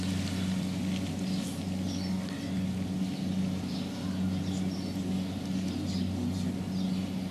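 Small birds chirping now and then, short high calls scattered through, over a constant low, steady hum.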